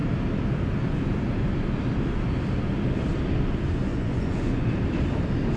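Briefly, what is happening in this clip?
New York City subway 5 train running between stations, heard from inside the car: a steady low rumble of steel wheels on the track with scattered clicks and clacks over rail joints.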